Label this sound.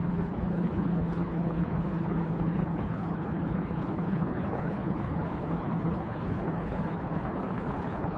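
steam locomotive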